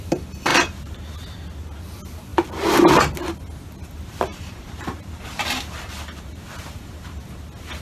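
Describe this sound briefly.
Old wooden hive box being shifted on a workbench: a few light wooden knocks.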